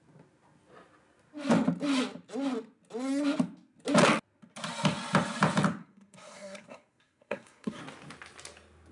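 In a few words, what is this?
plastic bag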